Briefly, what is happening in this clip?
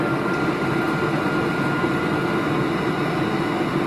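Steady cabin noise of a Boeing 747's General Electric turbofan engines and the airflow over the airframe, heard inside the passenger cabin during the approach to landing.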